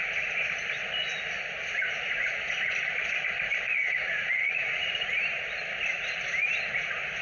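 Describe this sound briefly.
Nightingale singing: phrases of fast repeated notes alternate with single whistles and chirps, over a steady background hiss.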